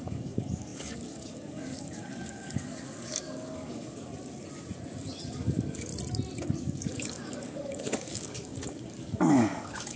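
Water dripping and trickling with scattered small splashes, and one louder whoosh near the end.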